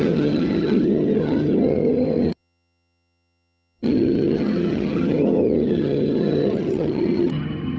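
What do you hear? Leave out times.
Kawasaki Z900's inline-four engine idling and being revved in repeated short blips, each rising and falling in pitch, as the bike creeps through a crowd.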